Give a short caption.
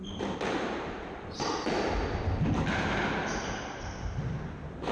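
Squash rally.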